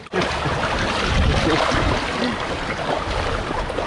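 Shallow seawater splashing and churning around a fishing net as it is hauled in, with voices faintly underneath.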